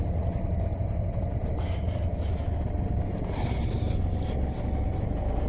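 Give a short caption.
A motorcycle engine running steadily, with a constant low rumble and a faint steady hum that holds its pitch.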